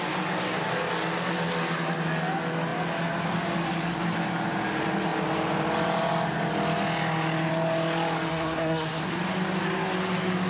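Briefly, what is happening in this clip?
Engines of a pack of mini pickup trucks racing around an oval track: a loud, continuous engine drone whose pitch rises and falls as the trucks lap past.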